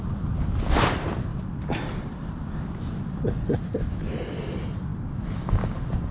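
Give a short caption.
Wind buffeting the microphone with a steady low rumble, broken by a few short breathy swells of noise.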